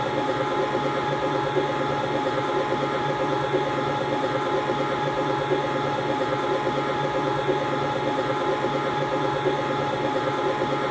Sound effects > Objects / House appliances
COMAv-Samsung Galaxy Smartphone VCR, Rewinding VHS Tape Nicholas Judy TDC
A VCR rewinding a VHS tape.
vhs, rewind, vcr, tape, Phone-recording